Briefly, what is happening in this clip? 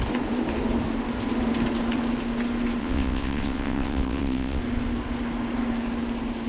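Ride noise from an electric mountain bike on a wet, muddy trail: low wind rumble on the action camera with scattered rattles and knocks from the bike over stones.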